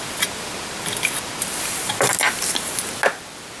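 Small clicks and taps from fly-tying tools being handled at the vise, with two loud sharp clicks a little past two seconds in and another just after three seconds.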